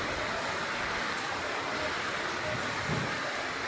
Sound effects > Natural elements and explosions
Rain drops
Recording the sound of rain from a mobile phone
Water, Drops, Nature